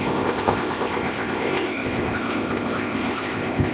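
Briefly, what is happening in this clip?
Jet Star steel roller coaster car running along its track: a steady rumble and clatter of wheels on the steel rails.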